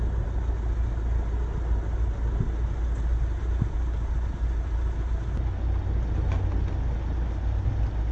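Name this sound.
vehicle engine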